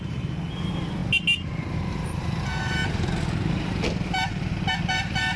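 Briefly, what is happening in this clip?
Highway traffic with a steady low engine and road rumble, cut by short vehicle-horn toots.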